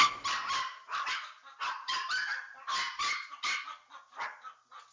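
Maltese dogs barking at someone arriving at the door: a rapid string of short, high-pitched barks, about three a second.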